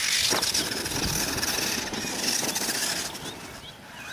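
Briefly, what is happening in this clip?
Traxxas 1/16 Summit RC truck's brushed electric motor and gears whining as it drives the dirt track.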